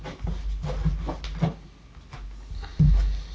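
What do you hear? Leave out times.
Hands handling a Panini Flawless trading-card briefcase and the box inside it on a tabletop: irregular clicks, knocks and short rustling or sliding sounds.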